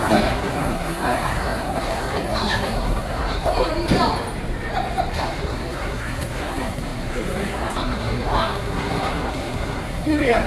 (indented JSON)
{
  "title": "Nanshijiao, New Taipei City - soundwalk",
  "date": "2012-09-29 14:09:00",
  "description": "walking in the Traditional Market, Waiting for the train, Sony PCM D50 + Soundman OKM II",
  "latitude": "24.99",
  "longitude": "121.51",
  "altitude": "15",
  "timezone": "Asia/Taipei"
}